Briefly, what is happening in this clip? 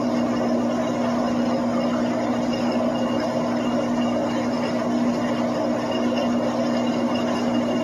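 Aquarium filter running: steady trickling and splashing of circulating water, with a low steady hum.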